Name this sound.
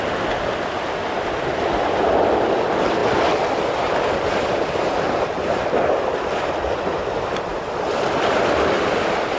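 ocean waves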